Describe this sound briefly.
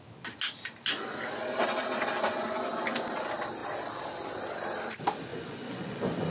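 Two sharp clicks of a handheld butane torch's igniter.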